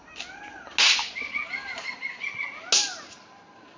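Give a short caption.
Sharp snapping cracks from a wild Asian elephant moving along a fence: two loud ones.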